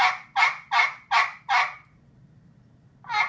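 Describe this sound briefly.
Handmade turkey pot call with a spalted pecan pot and a 3.5 inch playing surface, worked with a pecan striker topped with cocobolo.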